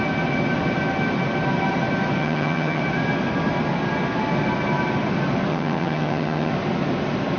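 E2-series Shinkansen running, heard inside the passenger car: a steady rumble of wheels and rushing air, with faint steady whines from the train's drive that fade out about five or five and a half seconds in.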